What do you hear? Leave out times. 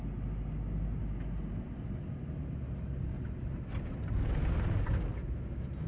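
Campervan driving slowly on a rough dirt road, heard from inside the cab: a steady low engine and tyre rumble.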